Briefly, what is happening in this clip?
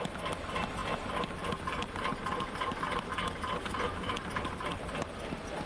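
ZP-420D-19 rotary tablet press running: its turret spins and its punches clatter in a rapid stream of clicks over a steady machine hum.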